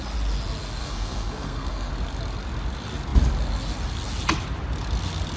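BMX bike on concrete over a low outdoor rumble: one heavy thump about three seconds in as the bike comes down on a ledge, then a short sharp click about a second later.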